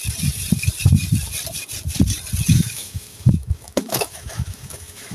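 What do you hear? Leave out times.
A dry, gritty sand-cement block being squeezed and crumbled in bare hands: a string of short crunches as it cracks and breaks into lumps, with loose sand pouring off.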